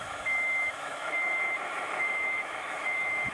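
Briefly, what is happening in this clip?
Steady, evenly spaced high reversing beeps from an RC Mercedes-Benz Actros tipper truck's sound module, over its simulated diesel engine sound.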